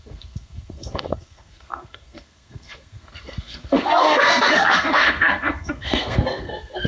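A person laughing for about three seconds, starting about three and a half seconds in, after a stretch of faint scattered knocks.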